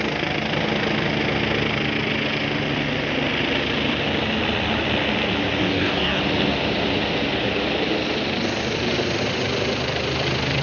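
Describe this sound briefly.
Helicopter flying low overhead, a loud, steady rotor and engine noise that does not let up.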